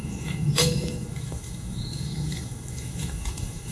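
Heli-coil installation tool being turned by hand, driving a stainless steel thread insert into a tapped hole in the engine block: faint working noise over a low background rumble, with one sharp metallic click that rings briefly about a second in.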